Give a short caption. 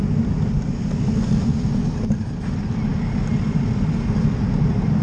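Road traffic passing a junction.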